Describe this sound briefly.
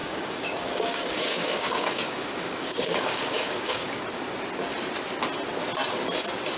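Hands scraping damp, crumbly bath bomb mixture around a stainless steel bowl and packing it into a two-piece round mold.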